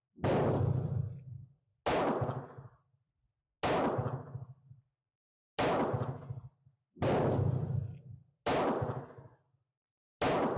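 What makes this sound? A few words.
pistol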